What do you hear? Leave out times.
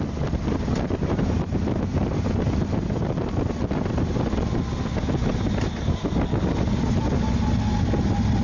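Vehicle engine and road noise while driving, with wind on the microphone.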